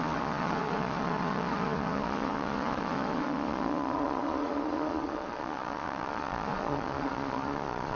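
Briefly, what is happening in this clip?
Dodge Charger Scat Pack's 392 (6.4 L) Hemi V8 exhaust heard through an open window, the revs climbing and falling in steps as it accelerates through the gears.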